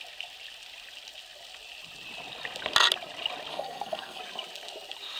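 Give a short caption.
Underwater sound of a scuba diver breathing through a regulator.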